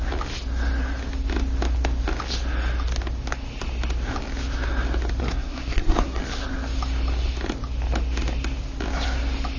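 Skin and clothing rubbing and scraping under a forearm and elbow pressing deep into a bare upper back, with small clicks throughout. A low hum sits underneath, and there is one sharper, louder knock about six seconds in.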